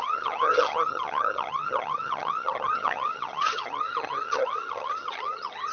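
Emergency-vehicle siren sounding a rapid yelp, its pitch swinging up and down about three times a second and easing slightly toward the end. A few sharp clicks sound over it.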